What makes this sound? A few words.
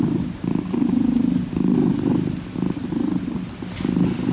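cat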